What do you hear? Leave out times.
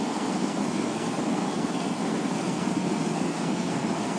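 Water pouring out through the open sluice gates of a lake dam: a steady, loud rush of falling water.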